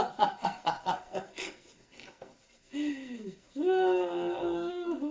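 Laughter in a quick run of short ha-ha pulses, followed about three and a half seconds in by a voice holding one long, steady note.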